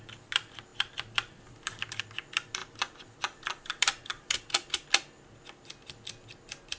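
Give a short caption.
Typing on a Dierya 60% mechanical keyboard with Outemu Red linear switches, heard close up. The keys clack with no click.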